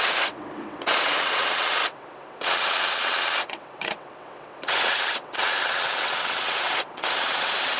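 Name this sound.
welder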